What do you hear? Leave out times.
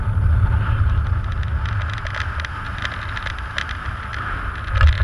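Airflow buffeting the helmet camera's microphone in paraglider flight, a steady rushing wind noise with a low rumble.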